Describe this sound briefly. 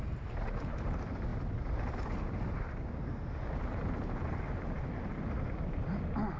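Mountain bike descending a dirt trail, heard from a camera on the rider: steady wind rush on the microphone, with constant rattles and knocks from the bike over the bumps and tyres on loose dirt.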